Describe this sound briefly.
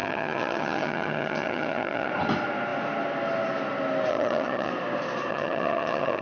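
JR East E233 series electric train heard from inside a motor car, its inverter and traction motors whining in several tones that fall steadily as the train brakes.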